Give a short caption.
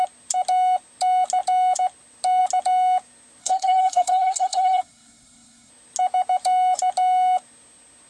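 Morse code sent on a semiautomatic bug key, heard as a steady mid-pitched sidetone keyed in dots and dashes. It has rapid, even runs of dots from the bug's vibrating arm, longer hand-made dashes, and sharp clicks on the keyed elements.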